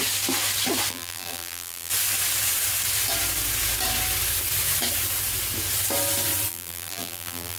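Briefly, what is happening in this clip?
Chopped shallots and spice paste sizzling in oil in a wok, with a spatula stirring and scraping the mix, making frequent short clacks against the pan.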